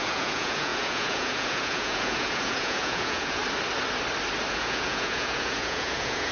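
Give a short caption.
Rushing water of a river in full flood.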